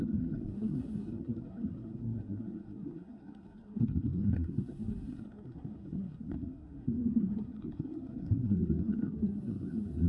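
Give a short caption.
Scuba diver breathing through a regulator underwater.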